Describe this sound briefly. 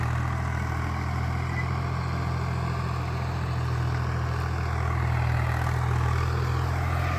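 Tractor's diesel engine running steadily under load as it pulls an 18-disc harrow through the soil, a continuous low drone.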